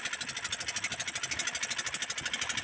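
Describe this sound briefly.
Boat engine running with a fast, even chugging.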